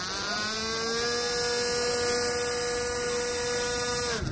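Electric motor of a radio-controlled F-14 model jet whining in flight. The pitch rises slightly in the first second, holds steady, then cuts off sharply near the end.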